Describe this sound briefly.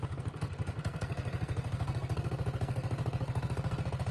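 Mini bike's Caterpillar-badged single-cylinder four-stroke engine, built up with a 272 cam and ported head, running through an open straight exhaust pipe just after a pull start on choke.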